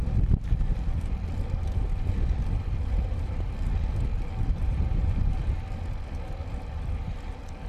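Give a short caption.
Steady low rumble of wind and road vibration on a road bike's handlebar-mounted camera.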